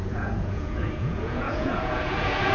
Jacksons Ln, Scarborough, UK - olivers mount road racing 2021 ...
bob smith spring cup ... F2 sidecars qualifying ... luhd pm-01 mics to zoom h5 ...